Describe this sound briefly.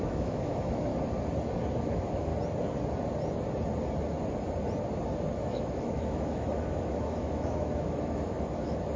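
Steady murmur of a large crowd of pilgrims.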